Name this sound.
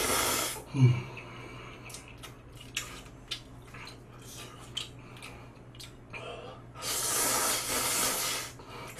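noodle slurping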